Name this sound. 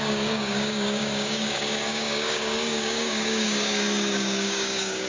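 pickup truck engine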